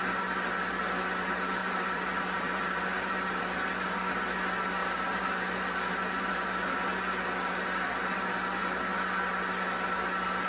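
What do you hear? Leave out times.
Vitamix blender motor running steadily on speed 8, blending soaked almonds, dates and water into almond milk: an even, loud whine over a low hum.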